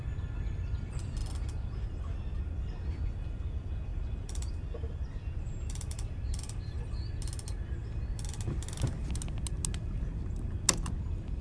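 Baitcasting reel's clicker ticking in short, irregular runs as line is pulled off by something working the bait, a bite the angler takes for a turtle. A low steady rumble lies under it, and there is a heavier knock near the end.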